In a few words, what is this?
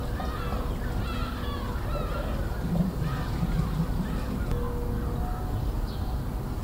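birds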